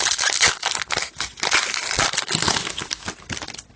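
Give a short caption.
Foil wrapper of a hockey-card pack crinkling as it is opened and the cards are pulled out.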